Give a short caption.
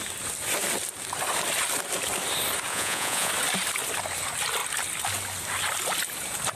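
Footsteps sloshing and splashing through shallow floodwater in wet marsh grass, with irregular rustling and brushing of the grass.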